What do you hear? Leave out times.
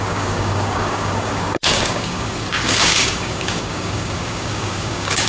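Fabric cat tunnel rustling in short, irregular bursts as Siamese cats paw and move in and around it, over a low steady hum.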